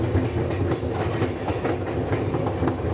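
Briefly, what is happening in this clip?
Moving passenger train, wheels clattering and rumbling steadily along the rails with a low hum.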